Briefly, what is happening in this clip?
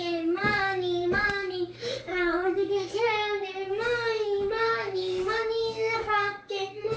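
A child singing a tune in a high voice, long held notes that waver up and down, broken only by a few short breaths.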